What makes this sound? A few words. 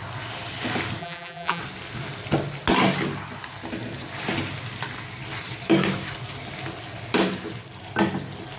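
spatula stirring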